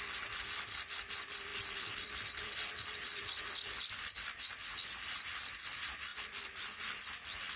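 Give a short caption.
Black redstart nestlings begging at a parent's feeding visit.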